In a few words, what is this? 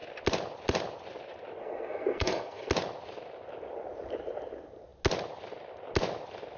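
rifle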